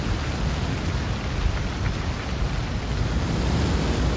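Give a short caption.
Dry fallen autumn leaves rustling and skittering over a gravel path in strong wind, with a steady noisy hiss, scattered light ticks and a low, fluctuating rumble of wind.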